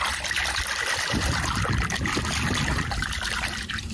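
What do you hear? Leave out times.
Water pouring and splashing as a bird water vessel is rinsed out and filled, with a few knocks from handling the vessel.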